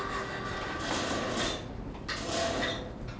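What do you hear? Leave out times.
A large wood fire burning hard in a concrete pit oven used for Trang roast pork, a steady rushing rumble.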